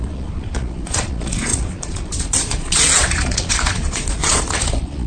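A foil trading-card pack wrapper being crinkled and torn open by hand: a run of short crackling rustles, loudest about two and a half seconds in.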